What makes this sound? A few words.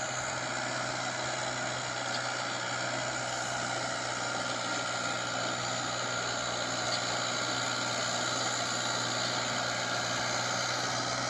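tractor engine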